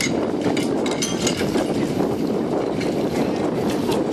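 Fire engine running steadily with a dense, unbroken rumble, and light irregular clatter of gear on top.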